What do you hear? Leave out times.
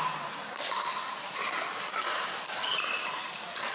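Pickleball paddles striking a hard plastic pickleball in a rally.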